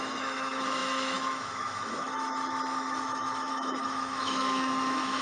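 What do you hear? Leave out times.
A router motor running steadily with a whine.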